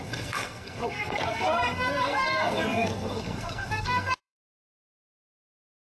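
Softball bat striking the ball once, a sharp crack about half a second in, followed by raised, excited voices shouting; the sound cuts out to dead silence a little past four seconds in.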